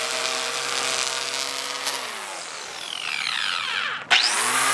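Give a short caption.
Black & Decker corded electric string trimmer, turned over to work as an edger, cutting an overgrown grass edge along concrete.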